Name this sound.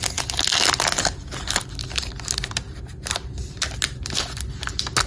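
card pack wrapper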